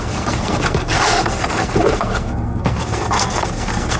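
Cardboard box being opened by hand: flaps and packaging scraping and rustling, with a few short sharp crackles and knocks.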